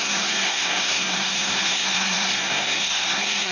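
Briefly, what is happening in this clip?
Hand-held electric rotary brush machine, an angle-grinder-style polisher fitted with a round scrubbing brush, running steadily while it scrubs shampoo foam into sofa upholstery fabric. Its steady motor tone runs throughout under the hiss of the brush rubbing the fabric.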